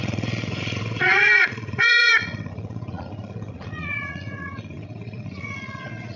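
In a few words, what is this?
bird of prey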